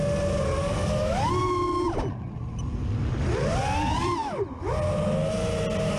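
Brushless motors and propellers of an Emax Hawk Sport 5-inch FPV racing quadcopter whining, heard from the onboard camera. The pitch rises twice as the throttle is pushed and drops sharply when it is chopped, about two and about four and a half seconds in, then holds steady over a low rush of air.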